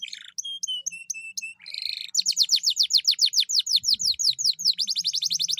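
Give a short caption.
Domestic canary singing loudly in long, fast rolling trills of rapid repeated high notes.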